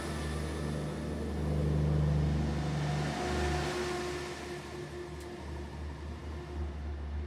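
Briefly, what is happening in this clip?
A diesel multiple unit train at the platform, its rail and engine noise building.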